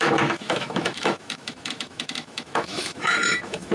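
Irregular small clicks and clinks of needle-nose pliers and wires knocking against the plastic case and parts of a Commodore 128 power supply as a wire is worked onto a fuse eyelet for soldering, with the sharpest clink about three seconds in.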